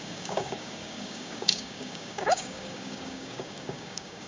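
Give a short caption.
Small metal parts clinking and rattling in the hand, such as wheel bolts being handled while a car's rear wheel is refitted to the hub. First come scattered single clinks.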